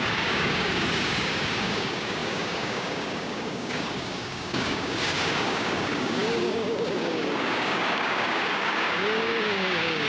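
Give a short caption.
Ocean surf breaking and washing up a sandy beach at high tide: a loud continuous wash of waves that eases briefly between sets. A few short rising-and-falling calls sound over it now and then.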